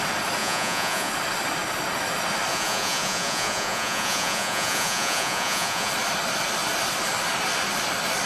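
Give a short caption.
Scattered light clicks and knocks.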